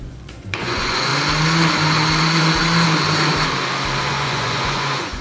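Countertop blender running, puréeing sautéed chicken liver, onion, anchovies and capers into a smooth pâté. It starts suddenly about half a second in and runs steadily, its hum dropping a little in pitch partway through, then winds down near the end.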